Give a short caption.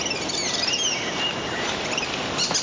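Rainforest ambience: birds calling in short, repeated sliding chirps over a steady hiss of insects.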